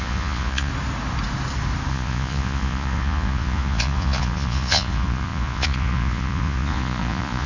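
Aluminium Trangia 27 camping stove parts clinking as the nested pots and windshield are taken apart, a handful of light metal clinks spread through. Under them runs a steady rumble of road traffic.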